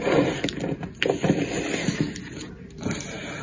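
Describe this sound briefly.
Trading cards in hard plastic holders being handled and slid across a tabletop.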